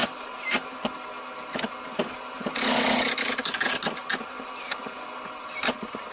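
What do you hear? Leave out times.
Workshop assembly noise from building the underside of an MDF pool table.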